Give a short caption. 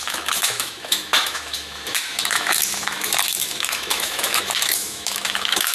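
Shredder's interlocking steel cutter discs chewing through a piece of orange rubbery toy.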